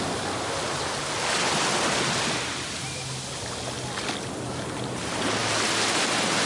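Small waves breaking and washing up a sandy beach, a steady rush with one surge about one and a half seconds in and a longer, louder surge near the end.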